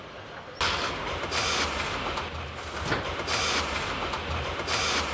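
Assembly-line machinery noise: a steady heavy rumble with hissing surges that swell and fade roughly every second and a half, starting suddenly about a second in.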